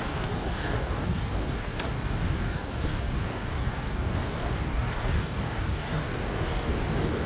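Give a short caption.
Steady rush of water released through a dam's open spillway flood gates, churning past the boat, with wind buffeting the microphone.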